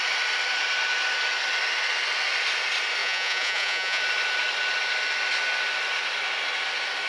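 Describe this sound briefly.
HO scale model train running on the layout track: a steady high whine from the motor and gearing over the rattle of the wheels on the rails.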